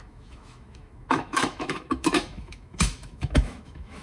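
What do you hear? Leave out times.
Metal teaspoon clinking in a ceramic mug: a few separate clinks against the powdered-milk tin.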